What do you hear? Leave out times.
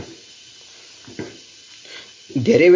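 A steel cup knocking against the side of an aluminium saucepan of milk tea while stirring.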